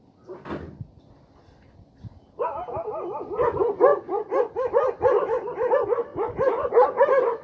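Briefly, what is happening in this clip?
Stray dogs barking.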